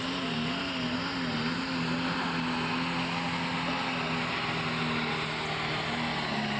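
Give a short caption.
Pro stock pulling tractor's turbocharged diesel engine running flat out under full load while pulling the sled. The note is steady.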